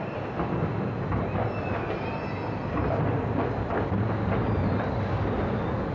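A train running with its wheels squealing in high drawn-out tones over a steady rumble, with scattered sharp pops from distant fireworks.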